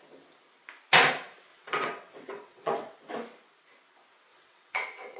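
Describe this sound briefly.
Metal clanks and clicks as the two speed levers of a 1940 Sheldon 11-inch lathe's U-type underdrive are shifted into high gear.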